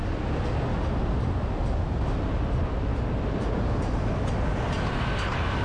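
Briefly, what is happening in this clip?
Road and traffic noise from a car driving on a busy city road: a steady low rumble of engine and tyres, with surrounding traffic passing by.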